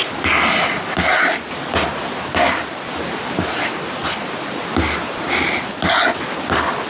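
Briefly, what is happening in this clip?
Apple Pencil tip on an iPad screen fitted with a matte paper-like screen protector: scattered sharp taps and several short scratchy drawing strokes.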